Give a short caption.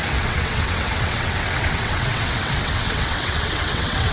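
Rock-built park fountain: water falls from its rock tower and splashes into the pool below, a steady rain-like hiss with a low rumble underneath.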